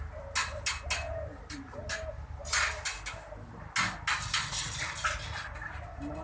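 Sharp metallic clicks and taps, irregular and at times several a second, as fence wire is twisted around the bolts of a steel-pipe mesh-making jig with a hand tool. A few short low calls sound faintly behind.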